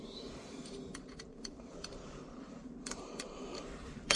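Small metal clicks and ticks as bolts are handled and threaded by hand into a Brompton chainring, with a brief, louder burst of noise near the end.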